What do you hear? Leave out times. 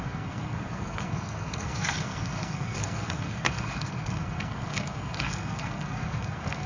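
Crab and miswa soup boiling hard in a stainless steel pan: a steady low rumble with scattered bubbling pops. A spoon stirs through the pot, clicking now and then against the pan.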